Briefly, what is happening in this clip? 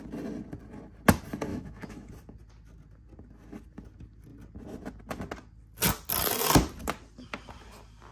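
Hands handling a large cardboard TV box and its plastic strapping bands.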